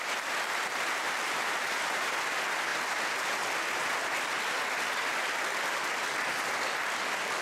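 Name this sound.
crowd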